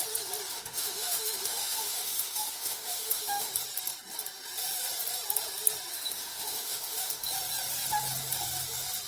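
LEGO Technic chain-driven CVT running on a small electric motor, a faint whir with a wavering pitch and light clicking from its chain and gears as the gear ratio is shifted by hand.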